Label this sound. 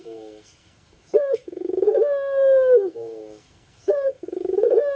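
dove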